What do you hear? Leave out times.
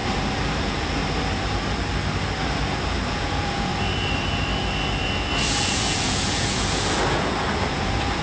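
London Underground Central line 1992-stock tube train at a platform, its equipment giving a steady low rumble.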